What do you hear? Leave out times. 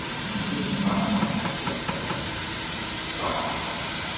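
2200 W fiber laser cutting machine cutting steel plate: a steady hiss of the cutting gas jet at the nozzle.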